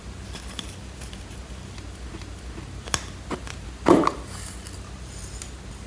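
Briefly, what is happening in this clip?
Plastic surprise egg being handled with a few light clicks and taps.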